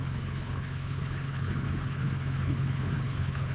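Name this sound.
diesel engine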